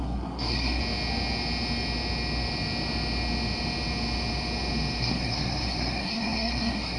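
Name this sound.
departure bell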